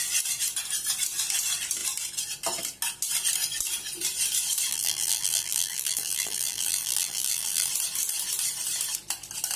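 A wire whisk beating a raw egg in a bowl: a fast, continuous clatter of the wires against the bowl, with a short break near the end.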